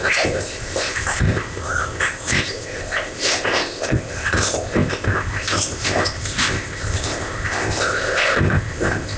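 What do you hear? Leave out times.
Close-miked eating sounds: chewing and wet mouth clicks on roti and fish curry, with soft squishing as fingers work the food on the plate.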